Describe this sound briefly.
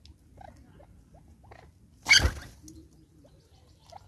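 Spurfowl pecking and scratching at seed on a wooden stump and in a feeder: a run of light taps and scrabbling, with a few sharper knocks.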